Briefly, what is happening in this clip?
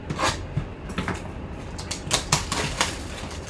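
Cardboard box of trading cards being handled and opened by hand: a scattered string of light taps, clicks and short rustles of cardboard.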